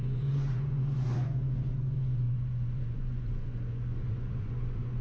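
Abarth 695 70th Anniversary's turbocharged 1.4-litre four-cylinder running at a steady pitch while the car drives, heard from inside the cabin with wind noise over the microphone. It starts suddenly.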